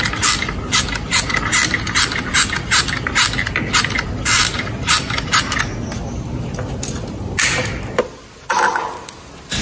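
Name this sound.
glue gun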